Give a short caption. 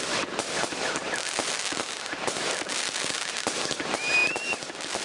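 Aerial fireworks firing and bursting in rapid succession, a dense crackle of many small pops and reports.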